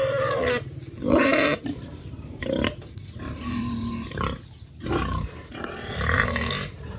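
Domestic pigs, a sow among them, squealing and grunting over and over, the loudest squeal about a second in: pigs crying out for feed.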